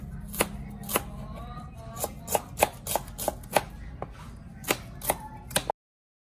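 A kitchen knife slicing shallots on a cutting board, with a sharp tap each time the blade strikes the board, about two or three a second at an uneven pace. The sound cuts off suddenly about five and a half seconds in.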